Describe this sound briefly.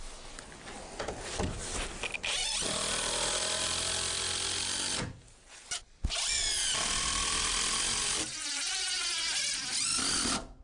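Cordless drill driving screws into timber roof framing, in several long runs with short pauses between, the motor's pitch sliding down and up within each run.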